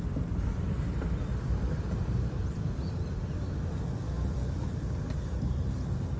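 Steady low rumble of outdoor background noise, with a few faint clicks and no distinct event standing out.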